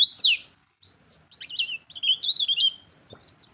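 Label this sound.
white-eye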